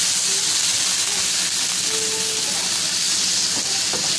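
Small shrimp frying with sliced onion, garlic and dried red chillies in hot oil in a non-stick frying pan: a steady sizzle, with the spatula scraping through the pan as they are stirred, a few sharper strokes near the end.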